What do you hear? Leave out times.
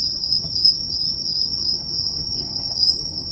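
Insect chorus at dusk: a continuous high-pitched trill.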